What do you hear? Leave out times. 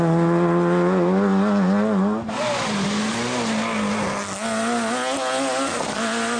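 Peugeot 106 rally car engine at high revs as it passes.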